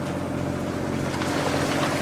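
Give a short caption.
Steady drone of a sailing catamaran's engine under the rush of water along the hull.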